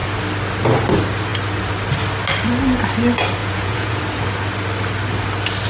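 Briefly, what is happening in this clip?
Metal spoons and ceramic bowls and plates knocking together as food is served at the table: several sharp, separate clinks among quieter scraping and shuffling, over a steady low hum.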